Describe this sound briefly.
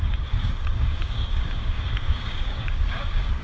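Wind buffeting the microphone of a handlebar-mounted camera on a road bike moving fast, a gusty low rumble, with a fainter steady hiss of the tyres on tarmac.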